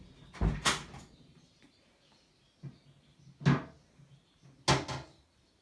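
About five sharp knocks and thumps, spaced unevenly, of objects being bumped and moved about in a small storeroom.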